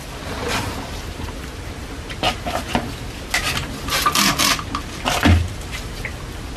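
Rubber-gloved hands scooping and rubbing wet sand-and-cement mix in a plastic bowl: a run of short scraping sounds in the middle, the loudest about halfway through, with a dull knock just after.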